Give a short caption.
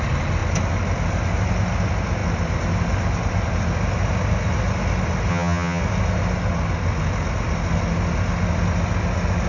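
Heavy diesel engines of earthmoving machinery, a bulldozer and dump truck, running steadily.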